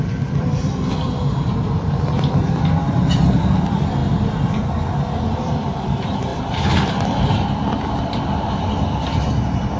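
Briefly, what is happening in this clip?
Inside a moving city bus: a steady low drone of engine and road noise, with a wavering whine from the drivetrain and a few short rattles.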